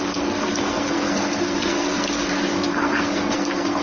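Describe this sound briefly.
Chicken karaage deep-frying in a small saucepan of hot oil.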